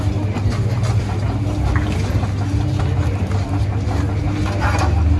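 Steady low hum under busy street-stall background noise, with a few brief handling noises about one and a half and four and a half seconds in.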